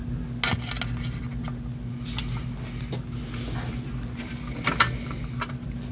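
Light metallic clinks and rattles of a timing chain and hand tools knocking against a Honda Rebel engine's open aluminium crankcase during crankshaft installation, in irregular bunches with the sharpest knocks about half a second in and about four and a half seconds in. A steady low hum runs underneath.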